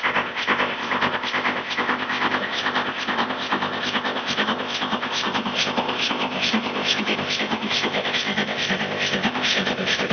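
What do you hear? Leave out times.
A steam locomotive running close past and fading away.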